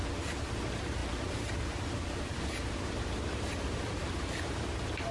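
Black permanent marker drawn in quick diagonal strokes across the cast iron sole of a Stanley Bailey No. 4 hand plane, a faint stroke about every second. The marking is a reference for checking, with further flattening passes, that the sole is flat.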